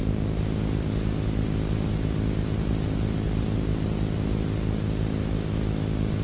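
Steady low hum with an even layer of hiss, unchanging throughout.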